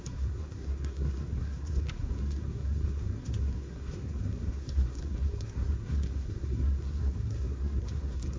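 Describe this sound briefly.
Wood logs burning in a fireplace.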